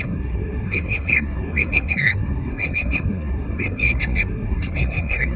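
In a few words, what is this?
bird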